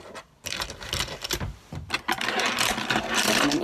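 Plastic gel pens clicking and rattling against each other as they are handled and sorted in a pencil case. There are many quick clicks, getting busier with a rustle toward the end.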